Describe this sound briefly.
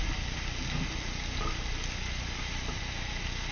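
Marinated steaks sizzling steadily on a hot cast iron grill pan.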